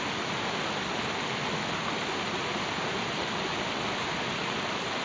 The sound of a small water fall coming down the rocks here. Funny stereo effects by moving my head.
international sound scapes - topographic field recordings and social ambiences